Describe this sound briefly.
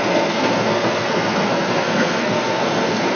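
Rotary veneer peeling lathe running, its chain drives and rollers making a steady, unbroken mechanical din.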